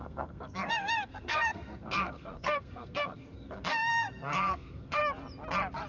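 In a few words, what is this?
goose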